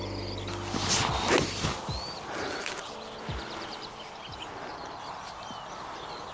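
A golf wedge swung with a short whoosh and striking the ball with a sharp crack about a second in; a fainter click follows about a second later.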